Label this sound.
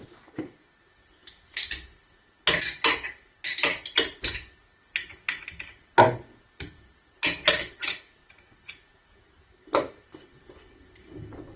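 rotary tool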